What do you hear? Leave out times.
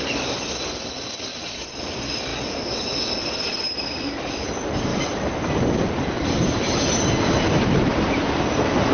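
Freight train of autorack cars rolling past on a curve.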